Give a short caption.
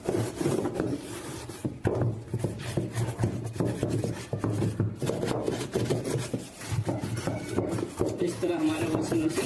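Hand scrubbing the grimy floor of a top-loading washing machine's tub around the drive hub, with the pulsator removed.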